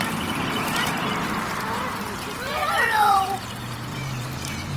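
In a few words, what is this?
pouring liquid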